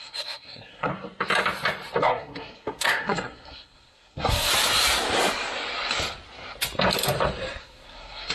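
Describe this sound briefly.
Long-handled ratchet wrench turning a rear cradle bolt the extra 90 degrees past 74 ft-lb, the angle-torque step of tightening. It comes in bursts of clicking and metal scraping with short pauses between.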